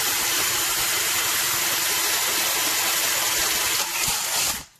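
A Black+Decker cordless drill runs steadily, its bit drilling into the thin stainless steel base of a colander. It dips briefly about four seconds in, then cuts off just before the end.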